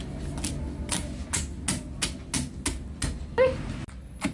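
Sharp knocks repeating about three times a second in a steady rhythm, from food being cut up or pounded in the kitchen, with a brief pitched squeak in the middle of them.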